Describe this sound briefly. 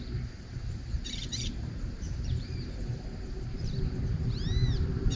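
Birds calling at dawn: many short arched chirps and a few rapid trills, over a low steady hum.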